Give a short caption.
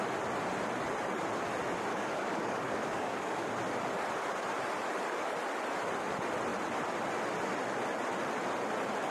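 Mountain stream rushing over rocks in small cascades: a steady, even rush of flowing water.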